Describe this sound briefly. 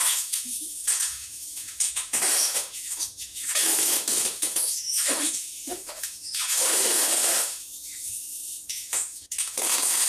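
Items being crammed and pressed down into a large cardboard cargo box: repeated rustling and crunching, in uneven bursts with short pauses between.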